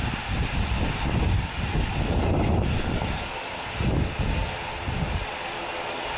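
Airbus A380 jet noise during pushback: a steady jet hiss and whine, with uneven low rumbling that dies away about five seconds in, leaving a steadier hum.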